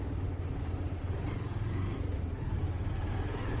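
Motorcycle riding over a rough gravel and stone road: a steady low rumble of engine and road noise picked up by a handlebar-mounted camera.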